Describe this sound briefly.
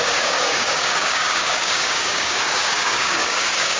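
Water jet from an Akron severe-duty monitor spraying steadily and striking a bulldozer's mud-caked steel tracks: a continuous loud hiss of high-pressure water and spray.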